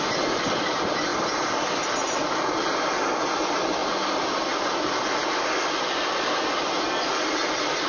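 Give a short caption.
A hammer strikes the metal housing and shaft of an old ceiling fan motor many times in quick, irregular blows.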